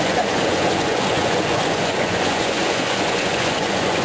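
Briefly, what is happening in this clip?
Small waterfall rushing through a narrow gap between boulders and pouring onto a person sitting beneath it in the pool, a steady rush of water.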